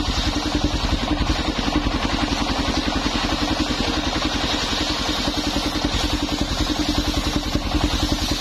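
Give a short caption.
The engine of a mobile circular sawmill running steadily with an even pulse, driving the belt-driven circular saw blade as it rips old coconut-palm timber into beams.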